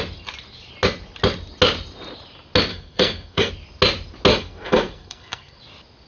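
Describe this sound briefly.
A hand adze chops into the hull timber of a wooden boat, fairing the back rabbet.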